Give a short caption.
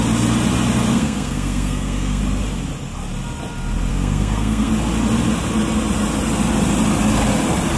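JCB 3DX backhoe loader's diesel engine running and working as it moves earth.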